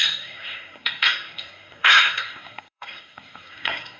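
Wooden spatula stirring a thick shallot mixture in a pan, knocking and clinking against the pan in a series of short sharp strokes, with a louder scrape about two seconds in.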